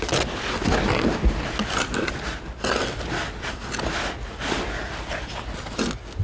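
Hand trowel scraping and digging into loose dirt, with irregular scrapes, crumbling soil and short knocks; the sharpest knocks come about a second in and near the end.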